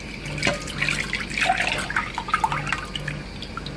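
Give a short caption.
Milk dripping and trickling into a mixing bowl.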